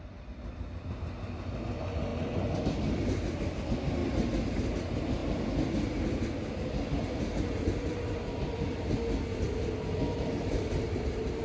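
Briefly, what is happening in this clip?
A Munich S-Bahn electric multiple unit passes close by.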